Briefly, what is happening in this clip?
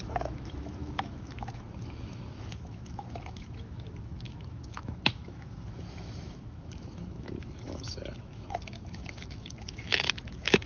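An American Pit Bull Terrier biting and chewing a slab of raw meat held in a hand, with scattered sharp crunching clicks.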